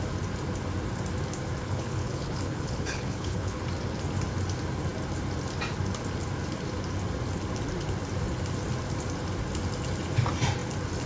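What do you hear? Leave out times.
Sea bass fillets frying in oil in a pan, a steady sizzle with a few sharp pops of spitting oil.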